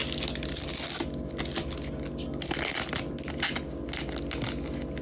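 Pokémon trading cards handled and flipped through by hand: a run of short sharp clicks and brief rustles, louder about one and three seconds in, over a faint steady hum.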